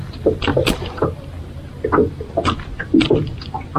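Scattered light taps and clicks of hands unhooking a tiny bluegill from the line, the loudest a sharp knock right at the start.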